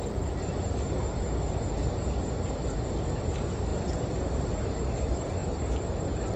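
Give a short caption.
Steady outdoor ambience: a low rumble of wind with a thin, steady, high-pitched insect drone over it.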